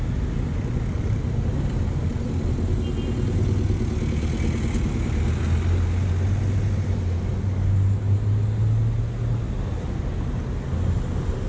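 Street traffic at a busy city intersection, with cars, city buses and motorcycles running through. A low engine drone swells in the middle, then eases.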